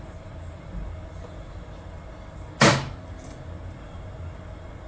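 Handling clicks from rethreading a Brother SE625 embroidery machine for the next thread colour. One sharp, loud click about three seconds in, then a few lighter clicks near the end. The machine is not stitching.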